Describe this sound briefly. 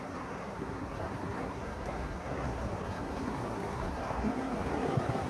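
Rushing river water at a lock, a steady wash that grows steadily louder.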